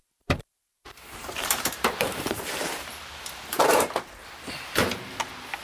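Knocks and clatter of parts and materials being handled over steady room noise, the loudest knock about four seconds in, after two short clicks at the very start.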